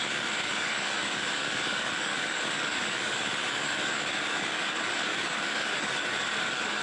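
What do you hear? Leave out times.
Electric rotary hammer drill running and drilling into a plastered masonry wall, a steady motor whine under rough hammering noise that shifts in pitch and level as the bit bears on the wall.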